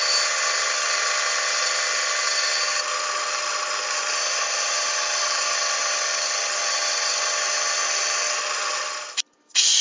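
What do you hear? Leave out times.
Band saw running and cutting a small wooden knife-handle block, a steady whine.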